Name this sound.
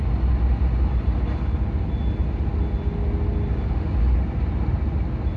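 vehicle engine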